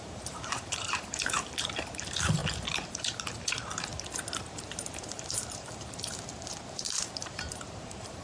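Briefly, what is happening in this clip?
Shrimp being peeled by hand and eaten close to the microphone: shells cracking and clicking, with wet biting and chewing.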